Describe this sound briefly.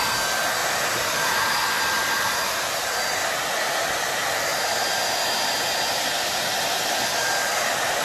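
Philips Sensor Care hair dryer running steadily: a rush of air with a high whine, its tone shifting as the nozzle is moved along a tablet's metal back to heat it.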